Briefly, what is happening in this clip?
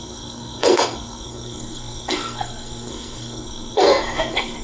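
Sharp, sudden noises over a faint steady hum.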